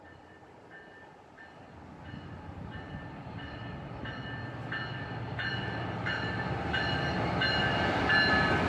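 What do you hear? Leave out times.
Amtrak Pacific Surfliner passenger train arriving and rolling past on the near track.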